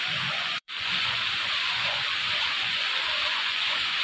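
Steady rain falling on wet concrete and into puddles, an even hiss that drops out for an instant just under a second in.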